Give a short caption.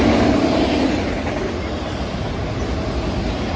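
Autorack freight cars rolling past at speed.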